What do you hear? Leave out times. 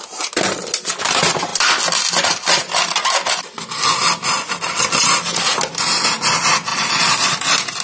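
Hands rubbing and pressing Depron (XPS) foam, with crackly handling noise and sharp clicks.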